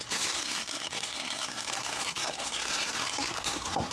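Paper gift wrapping rustling and crinkling as a present is unwrapped, with a sharp little click about four seconds in.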